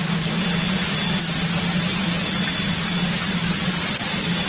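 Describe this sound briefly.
CC 206 diesel-electric locomotive engine running steadily.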